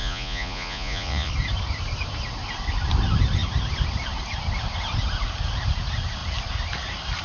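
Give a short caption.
Evening pondside chorus.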